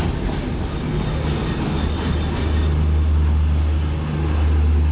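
Bangladesh Railway intercity passenger coaches rolling past a departing train on the station platform: a steady low rumble with faint clacks of the wheels, louder from about halfway through.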